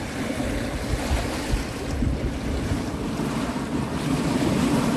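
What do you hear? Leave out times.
Small sea waves washing onto a pebble shore, a steady surf with wind buffeting the microphone.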